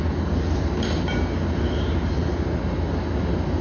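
Rubber spatula stirring thick oat and date cookie dough in a glass bowl, with a single knock about a second in, over a steady low hum.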